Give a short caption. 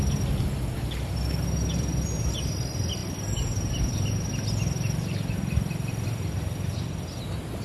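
Lakeside ambience: a steady high-pitched insect trill that breaks off a few times, over a low rumble of wind on the microphone.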